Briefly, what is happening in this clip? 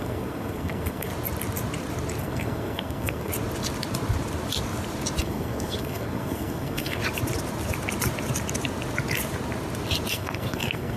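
Two Ragdoll cats licking a lickable paste treat from a squeeze tube.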